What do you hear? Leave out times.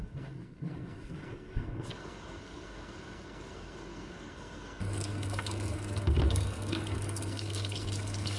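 Water from a laboratory sink tap running and splashing as hands are washed under it, over a low steady hum.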